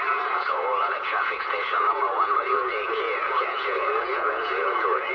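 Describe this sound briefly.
Uniden Bearcat 980SSB CB radio receiving long-distance stations on channel 38 lower sideband (27.385 MHz): continuous single-sideband voices with band noise, thin and narrow in tone, from the radio's speaker.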